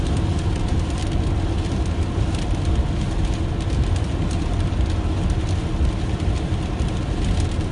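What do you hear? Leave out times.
Steady road and tyre noise inside an electric Tesla's cabin while driving on a rain-soaked highway: a constant low rushing with the hiss of wet tyres and faint crackling.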